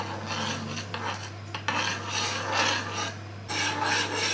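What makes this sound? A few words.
spoon stirring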